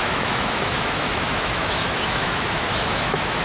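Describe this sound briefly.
Steady rushing of river water.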